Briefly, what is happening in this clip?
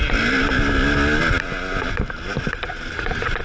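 KTM 300 two-stroke dirt bike engine revving up and down as the bike is ridden along a dirt trail, heard close from the handlebars with wind noise. Frequent irregular knocks sound over the engine.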